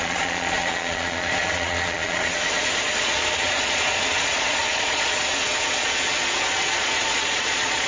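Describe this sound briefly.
Band sawmill running steadily.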